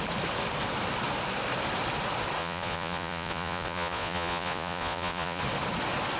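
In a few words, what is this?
creek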